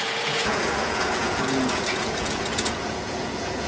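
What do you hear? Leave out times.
Metal lathe spinning a machined differential gear body, its headstock running with a steady whine.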